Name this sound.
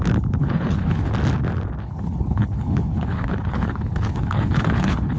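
wind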